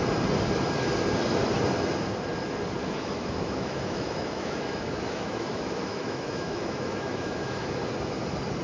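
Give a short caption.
Airbus A380-800's four Rolls-Royce Trent 900 jet engines running at taxi power: a steady rush with a high whine.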